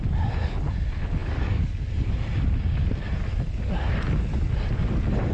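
Wind rushing over an action camera's microphone on a mountain bike riding fast down a dirt forest trail, a steady low rumble with irregular swells of tyre noise from the knobbly tyres on the dirt.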